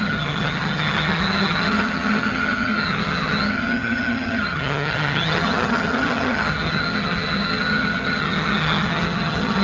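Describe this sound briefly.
SK450KK2 quadcopter's electric motors and propellers buzzing, heard up close from its onboard camera. The pitch wavers up and down with throttle, and a few times it drops sharply and climbs straight back as the throttle is chopped and reapplied.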